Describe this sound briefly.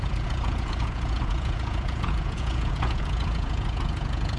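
Antique Farmall row-crop tractor engine running steadily as the tractor manoeuvres around barrels.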